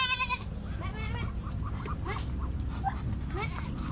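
Goat bleating: a loud, wavering bleat at the start, then a second, weaker bleat about a second in.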